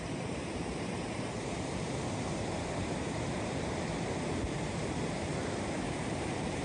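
River water rushing steadily around and between stepping stones, with one brief bump about four and a half seconds in.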